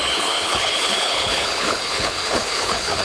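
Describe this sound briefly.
Electric hand mixer beating egg yolks and sugar in a stainless steel bowl. Its motor whine rises quickly as it switches on and runs steadily.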